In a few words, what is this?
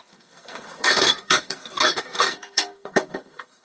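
mixing bowl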